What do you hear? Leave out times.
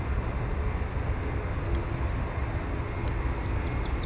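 Airbus A321-231's IAE V2500 turbofans at takeoff thrust during the takeoff roll, a steady low rumble.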